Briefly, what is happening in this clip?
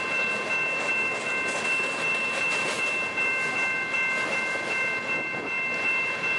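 Loaded coal train cars rolling past on steel rails, with clacking from the wheels and a steady high-pitched tone held throughout.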